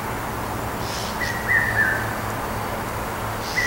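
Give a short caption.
Birds calling at dusk.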